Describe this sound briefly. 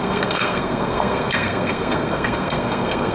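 Close-miked eating: chewing of grilled pork belly and rice, with scattered wet mouth clicks and smacks and a few light taps of utensils against the food containers.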